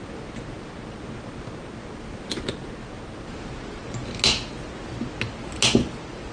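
Side cutters snipping off the excess leads of newly soldered electrolytic capacitors: a few sharp clicks, the loudest about halfway through and another strong one about a second and a half later.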